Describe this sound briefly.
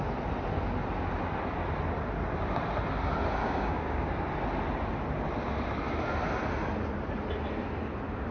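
Road traffic and engine rumble.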